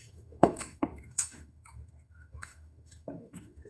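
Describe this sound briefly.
Close-up mouth sounds of eating a cooked banana.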